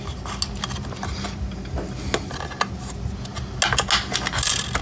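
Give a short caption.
Small metal clicks and rattles of bolts, washers and nuts being handled and threaded by hand into a metal antenna mounting bracket, coming in scattered clusters.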